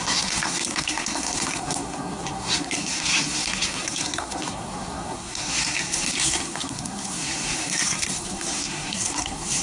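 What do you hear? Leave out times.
Wet floral foam coated in slime being squeezed and crushed by hand: quiet squishing with many small, rapid crackles and crunches as the foam breaks apart.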